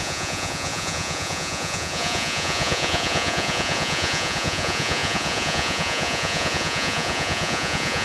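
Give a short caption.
Steam traction engine running steadily while belted to a sawmill, with a low, even, rhythmic beat.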